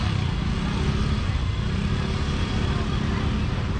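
Busy street ambience: a steady low rumble of motor traffic, with faint voices in the background.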